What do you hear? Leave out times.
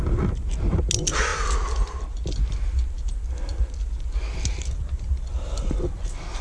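Metal climbing gear (carabiners and quickdraws on a harness) clinking and jangling in irregular clicks as the climber moves and clips, over a steady low rumble.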